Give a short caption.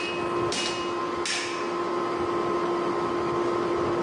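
Hammer blows on steel at the anvil while forging a lawnmower blade into a machete.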